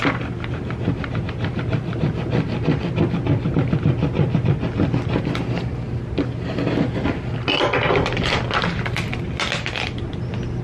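A plastic scraper rubbed back and forth over transfer tape laid on vinyl lettering, a run of quick scratchy strokes, burnishing the tape so it grabs the letters. From about eight seconds in, louder crinkling of the clear plastic transfer sheet as it is handled and peeled up.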